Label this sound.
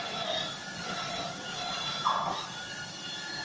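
machinery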